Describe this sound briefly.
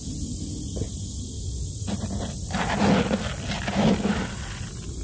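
Steady outdoor hiss over a low rumble.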